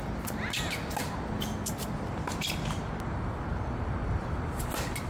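Tennis balls being struck by rackets and bouncing on a hard court: a few sharp pops, the loudest about five seconds in, over a steady low background rumble.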